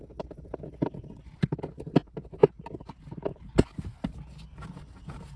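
Irregular sharp clicks and knocks from a car sun visor being screwed to the roof and its plastic mount being handled, with the loudest knock about three and a half seconds in.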